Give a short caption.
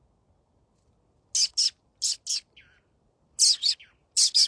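Florida scrub-jay calling.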